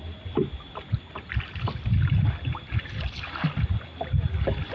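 A small canoe being paddled: a wooden paddle dipping and pulling through the water with soft splashes and water sloshing against the hull, and a few light knocks scattered through.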